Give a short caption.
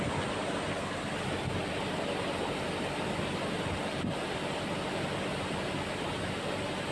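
Cooling tower running: a steady rush of falling water and fan air.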